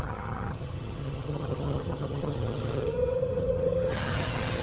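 Road traffic passing a moving bicycle, over a steady low wind rumble on the microphone. There is a brief steady tone about three seconds in, and a vehicle rushes past near the end.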